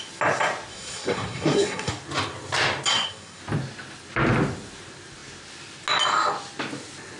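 A glass jar being handled and set down on a stone countertop beside a ceramic bowl: a series of separate knocks and clinks, the loudest about four and five and a half seconds in.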